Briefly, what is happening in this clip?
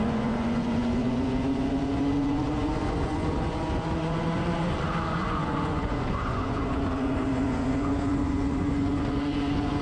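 Two-stroke racing kart engine at full race pace, its pitch climbing steadily down the straights and dropping sharply under braking into corners.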